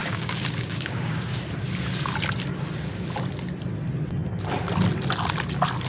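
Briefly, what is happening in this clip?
Wet clay being squeezed and crumbled by hands in a tub of water: water sloshing and trickling, with many small gritty clicks and crackles as the clay breaks apart.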